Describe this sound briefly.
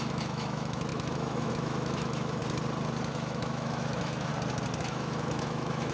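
Small single-cylinder petrol engine running steadily at speed, driving a belt-driven grass chopper.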